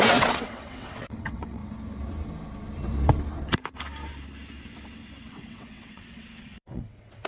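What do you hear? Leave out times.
A car tyre rolling over and crushing small objects on asphalt, in several short cut-together clips.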